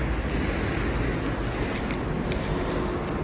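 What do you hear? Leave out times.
Steady street traffic noise, with a cat crunching dry kibble close by.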